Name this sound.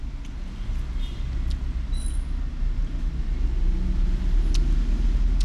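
traffic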